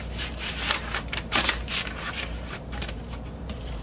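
Handling of a vinyl LP's cardboard jacket and paper sleeve: a run of short, irregular papery rustles and scrapes.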